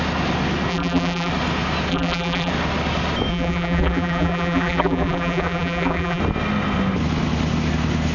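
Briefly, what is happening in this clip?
Steady mechanical drone of a fishing trawler's engine and deck machinery, a low hum under a broad noise.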